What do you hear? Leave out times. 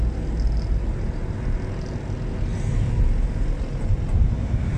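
Car driving through city traffic.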